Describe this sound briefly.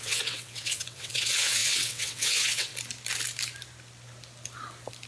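Crinkly rustling of things being handled close to the microphone, in several short bursts with quieter gaps between.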